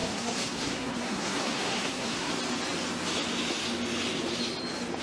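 Steady hiss with a low hum from a 1923 steam locomotive, fired on recycled vegetable oil, heard close up; a brighter, higher hiss rises about three seconds in and fades before the end.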